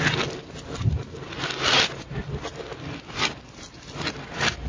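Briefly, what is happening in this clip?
Small neodymium magnet balls clicking and crackling as a layer is peeled off a flat sheet of them and lifted away as a strand.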